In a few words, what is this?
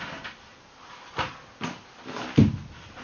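ladder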